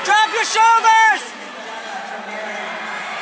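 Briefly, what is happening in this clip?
A spectator's high-pitched voice yelling a rapid string of short shouts over indoor arena crowd chatter.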